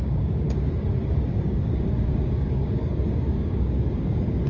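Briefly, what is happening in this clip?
Cabin noise of a regional jet heard from a window seat over the wing: a loud, steady rumble of engines and rushing air on low approach.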